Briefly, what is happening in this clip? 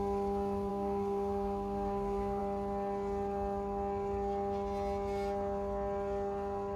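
Stepper motor driving the launch pad's rail up to vertical with a 500 gram model rocket loaded: a steady hum at one low pitch with overtones.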